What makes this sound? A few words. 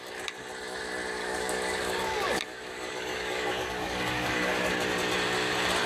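snowmobile engine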